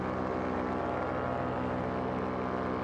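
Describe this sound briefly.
Moster 185 single-cylinder two-stroke paramotor engine running in flight, with wind rushing over the microphone.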